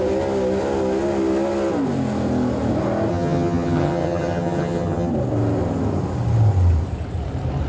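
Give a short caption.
Modified gasoline-engine Chevrolet pickup at full throttle, pulling a weight-transfer sled.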